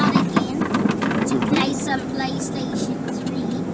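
A child talking inside a moving car's cabin, over the car's steady running and road noise.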